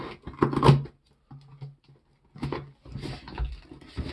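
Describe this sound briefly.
Scissors slicing and scraping along packing tape on a cardboard box, with strips of tape being peeled off. The sound comes in irregular scratchy bursts with sharp clicks and short pauses between them.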